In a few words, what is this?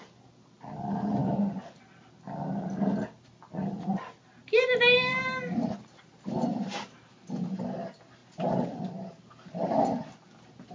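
dog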